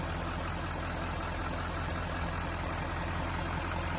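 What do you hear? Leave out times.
Duramax 6.6-litre V8 turbo-diesel of a 2016 Chevy Silverado idling steadily, heard from the open engine bay, slowly growing louder.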